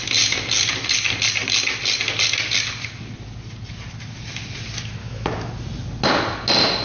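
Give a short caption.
Socket ratchet wrench clicking in a steady run of back-and-forth strokes as it backs out the gearbox oil drain bolt under a 1983 Honda CR250's engine.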